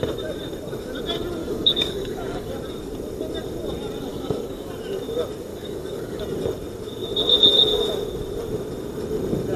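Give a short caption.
Distant shouts and calls of players during a small-sided football match, over a steady low background rumble.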